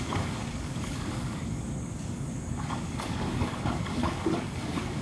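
Wind rumbling on the microphone, with a few light splashes of water from a swimmer clustered a little past halfway.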